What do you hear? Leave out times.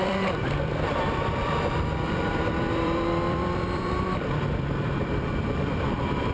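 Motorcycle engine heard onboard.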